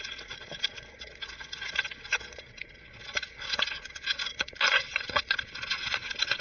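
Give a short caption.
Rocks and gravel clicking and knocking as they are worked loose and sucked into a gold suction dredge's nozzle and hose, heard underwater over the steady hum of the running dredge.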